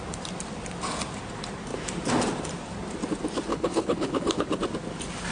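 Paper card being folded and creased by hand: soft crinkles and ticks, with a quick run of rubbing strokes from about three and a half seconds in as the crease is pressed. A short, louder tone comes in near the end.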